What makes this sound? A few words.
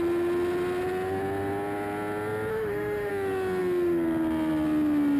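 motorcycle engine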